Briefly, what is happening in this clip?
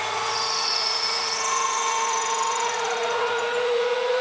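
Trim router with a roundover bit running at full speed, its high motor whine sagging slightly in pitch under load while a square wooden strip is fed through and rounded into an 8 mm dowel, with a rough scratchy cutting noise.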